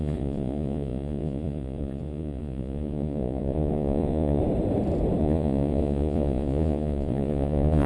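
Wind noise from the airflow rushing over the camera microphone as a paraglider flies: a steady low rush that grows louder from about halfway.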